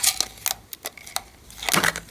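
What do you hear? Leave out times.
Scattered short rustling, scraping and tearing-like handling noises as hands work with glitter and small plastic items beside a glass dish of slime ingredients. A dozen or so brief sounds come with quiet gaps between.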